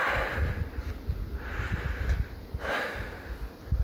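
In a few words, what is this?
breathing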